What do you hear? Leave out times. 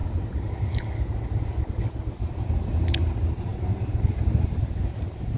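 Steady low outdoor rumble.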